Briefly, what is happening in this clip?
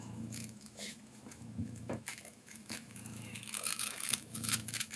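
Domestic cat purring softly in a slow in-and-out rhythm while kneading a fleece blanket, with faint crackling and scratching from its claws and mouth working the fabric.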